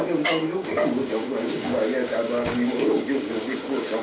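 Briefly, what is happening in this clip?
Elderly Lepcha priest chanting a household blessing prayer in a low voice, a fast, unbroken recitation with the pitch stepping up and down.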